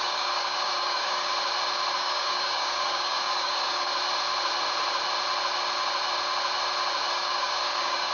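H0-scale model train running along the layout track: a steady, high-pitched motor hum with the rolling noise of wheels on rail, and a faint rhythmic pattern about twice a second.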